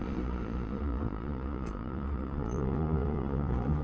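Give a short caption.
Tram running along street track, heard from the driver's cab: a steady rumble of wheels on rail and running gear, with faint steady tones from the drive.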